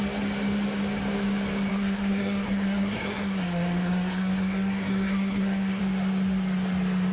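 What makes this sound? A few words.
SUV engine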